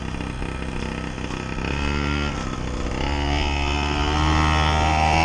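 Small two-stroke petrol engine of a 1/5-scale RC monster truck running under throttle, revving up from about two seconds in and climbing steadily in pitch through the second half.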